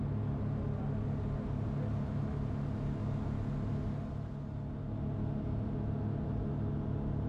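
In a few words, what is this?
engine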